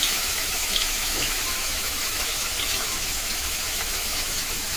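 Chopped onion, garlic, ginger, tomato and capsicum sizzling in hot oil in a kadhai, a steady frying hiss.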